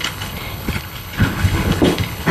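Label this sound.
cat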